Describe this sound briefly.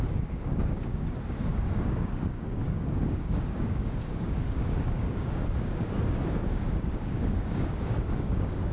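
Steady wind noise buffeting a helmet-mounted GoPro in an open skeleton housing, riding at road-bike racing speed.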